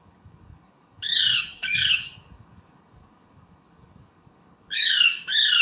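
Indian ringneck parrot giving loud, harsh squawks in two pairs, the second pair about three seconds after the first, each call dropping in pitch.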